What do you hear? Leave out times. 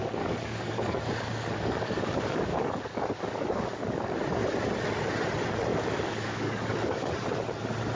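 Speedboat's outboard motor running steadily at speed with a low, even hum, under the rush of wind and churning water from the hull and wake.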